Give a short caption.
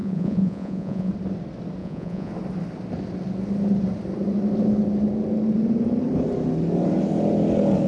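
Cigarette high-performance powerboat's engines running at speed.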